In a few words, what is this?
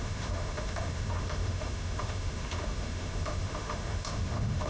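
pendulum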